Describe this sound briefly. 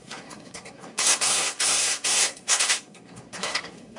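Scattered metallic clinks, knocks and clatter as hand tools and the aerator's steel parts are handled.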